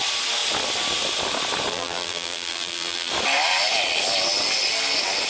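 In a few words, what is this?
drill press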